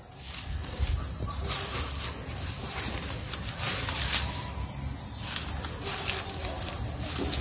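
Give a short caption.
Forest insect chorus: a steady, high-pitched buzz that dips briefly a few times. A few faint knocks sound under it.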